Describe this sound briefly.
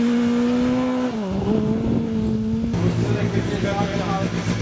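Rally car engine running at changing revs.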